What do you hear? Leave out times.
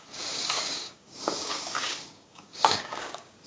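A wooden spoon stirring thick cream-cheese filling in a mixing bowl, with scraping and occasional sharp knocks against the bowl.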